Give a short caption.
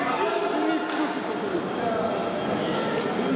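Many voices shouting and calling out over one another, ringside shouting from spectators and corners at a kickboxing bout, echoing in a large hall. A few sharp knocks of blows are heard.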